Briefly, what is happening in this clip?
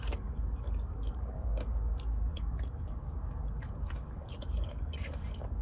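A person chewing food close to the microphone, with short wet mouth clicks scattered throughout, over a steady low hum.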